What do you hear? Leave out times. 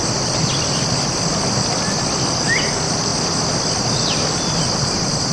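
Forest ambience dominated by a steady, high-pitched chorus of insects, with a few brief faint chirps scattered through it.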